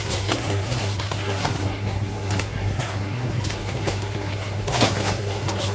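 Aluminium foil crinkling and crackling as a foil parcel is pulled open with metal tongs, over a steady low hum.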